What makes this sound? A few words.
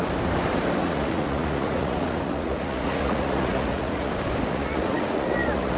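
ocean waves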